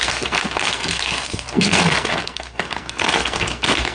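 A bag of kettle-cooked potato chips crinkling loudly in uneven bursts as it is handled and pulled open.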